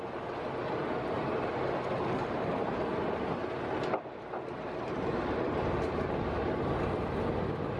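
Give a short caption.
Wind rushing over the microphone and seawater washing against the hull of a small open boat, with a few sharp knocks.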